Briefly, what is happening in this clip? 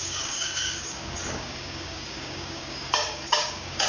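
Metal parts being worked on during diesel engine assembly.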